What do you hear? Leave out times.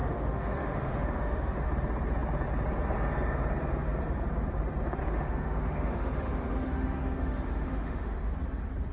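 Formation of four military helicopters flying overhead.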